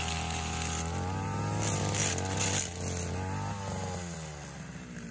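Backpack brush cutter engine running at high speed while cutting grass. About three and a half seconds in its pitch falls and it quietens as the throttle is let off, winding down toward idle.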